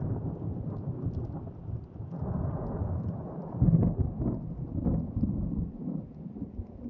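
Thunder rolling after a lightning strike: a rumble that sets in suddenly, swells to its loudest about three and a half seconds in, then rumbles down, with rain falling.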